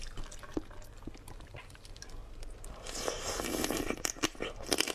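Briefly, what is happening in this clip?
A person chewing seafood close to the microphone: wet chewing with repeated crunches and sharp crackles.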